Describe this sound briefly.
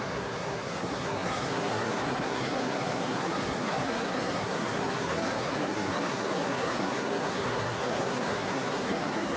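The glacier-fed Lütschine river rushing through a narrow rock gorge: a loud, steady rush of water.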